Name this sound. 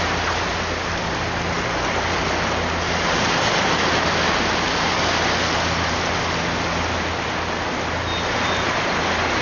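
sea waves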